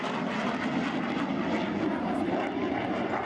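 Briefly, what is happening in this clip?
Jet fighter flying by with loud, continuous engine noise.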